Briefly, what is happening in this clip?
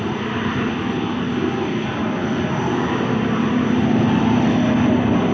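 Plastic rope blowing line running: a steady machine drone and rushing hiss with a low hum.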